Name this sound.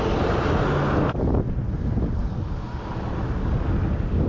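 wind noise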